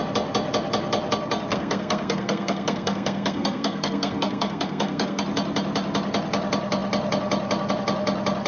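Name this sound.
industrial machine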